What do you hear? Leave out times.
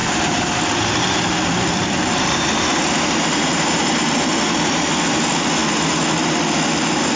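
Diesel tractor engines running steadily under load as the tractors work a flooded rice paddy, one with a rotary tiller and one on cage wheels.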